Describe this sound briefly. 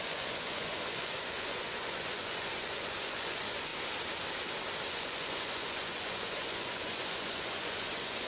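Wind and surf hissing unevenly.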